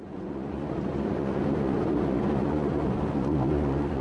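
A car on the move: a steady low engine hum under road and tyre noise, fading in over the first second or two and then holding level.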